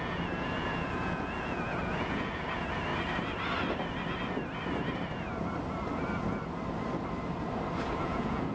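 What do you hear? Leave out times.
Renewed Odakyu 1000 series electric train running at speed, heard from behind the driver's cab: continuous rolling and rail noise with whining tones that waver in pitch.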